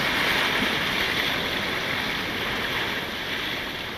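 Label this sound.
waves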